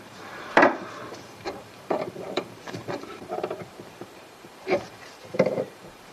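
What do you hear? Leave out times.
Irregular small clicks and knocks of an adjustable wrench and pipe fittings as water supply lines are reconnected to shutoff valves.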